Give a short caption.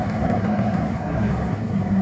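Nissan coupe's engine revving hard in a burnout, rear tyres spinning in place.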